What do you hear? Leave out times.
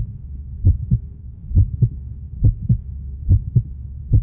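A heartbeat: evenly repeating pairs of low thumps, about 68 beats a minute, over a steady low hum.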